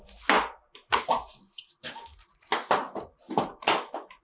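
A loaded battle belt with its pouches and holster being handled and shifted on a tabletop: a string of irregular knocks and clacks of hard gear against the table.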